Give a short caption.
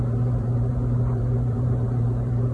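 A steady, unchanging low hum, with a fainter steady tone a little above it, from a running motor or appliance, and a few faint brief rustles.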